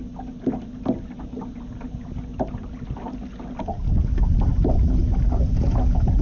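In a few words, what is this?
wind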